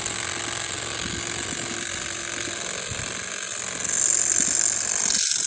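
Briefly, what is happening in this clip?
Demolition hammer (jackhammer) chisel pounding into concrete rubble with rapid, continuous blows, stopping briefly a couple of times and restarting.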